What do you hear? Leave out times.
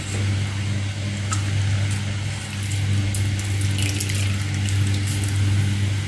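Wet grated coconut squelching and dripping in a steel bowl as it is squeezed by hand to press out coconut milk, with short wet splashes scattered through. Under it runs a steady low hum, the loudest sound.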